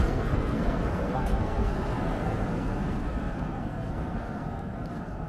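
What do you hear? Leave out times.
Road traffic on a busy city avenue: a steady rumble of vehicles, the loudest of them passing close and slowly fading away.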